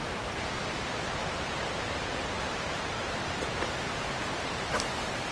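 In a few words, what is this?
creek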